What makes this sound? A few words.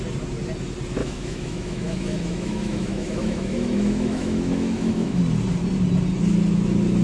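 vehicle engine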